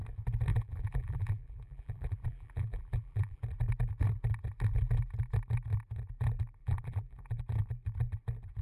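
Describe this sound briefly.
Downhill mountain bike running fast over a bumpy dirt trail, heard from a helmet camera: a loud continuous rumble of wind on the microphone with constant rattling and knocks from the bike and trail.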